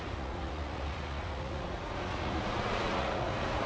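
Steady outdoor background noise, a low rumble with a hiss over it, slowly growing louder.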